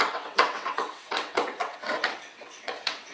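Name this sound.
hand tool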